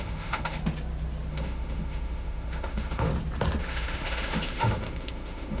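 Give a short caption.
Light taps and rustling from a wire-mesh rabbit cage.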